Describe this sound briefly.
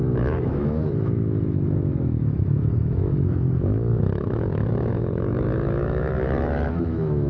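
Honda CRF110F pit bike's single-cylinder four-stroke engine racing on a dirt track.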